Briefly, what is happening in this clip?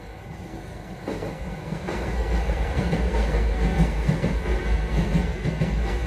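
Keisei Electric Railway commuter train passing over a level crossing: a low rumble of wheels knocking over the rail joints.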